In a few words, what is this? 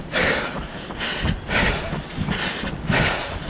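breathing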